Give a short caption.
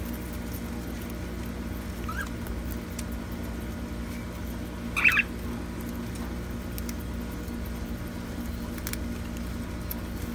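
Budgies nibbling and pecking at baby spinach leaves, a faint patter of small clicks and rustles over a steady background hum.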